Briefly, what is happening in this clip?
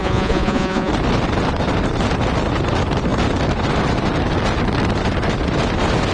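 Steady wind rush buffeting the microphone of a motorcycle at highway speed, with the Yamaha Ténéré 700's parallel-twin engine and tyre noise mixed in underneath.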